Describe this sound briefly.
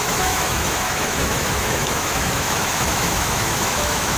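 Muddy flash-flood water rushing in a steady, loud torrent through a swollen river channel.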